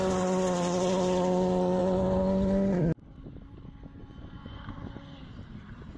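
Rally car engine at high revs on a gravel stage, its pitch rising and then held steady near full throttle as it passes close by; it cuts off abruptly about three seconds in. A second rally car's engine follows, much fainter and farther off.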